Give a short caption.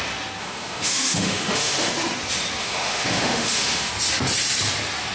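REI 22VGF cup filling and sealing machine running its cycle.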